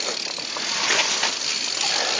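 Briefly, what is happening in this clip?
Mountain bike riding fast down a dirt singletrack: steady tyre noise on the dirt, broken by many sharp knocks and rattles as the bike goes over bumps and roots.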